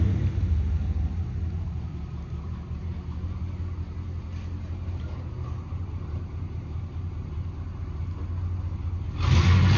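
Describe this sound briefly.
1991 Camaro RS's L03 305 V8 with throttle-body injection, breathing through a straight-through stainless exhaust with no catalytic converter or silencers, revved repeatedly with several sharp exhaust pops.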